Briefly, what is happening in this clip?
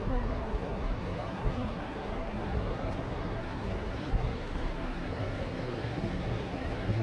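Ocean surf washing onto a beach: a steady, even rush of breaking waves.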